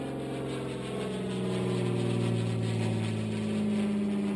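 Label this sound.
airplane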